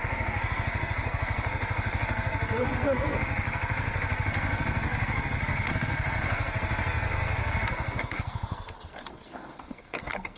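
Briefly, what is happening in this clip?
A vehicle's engine running steadily at low speed.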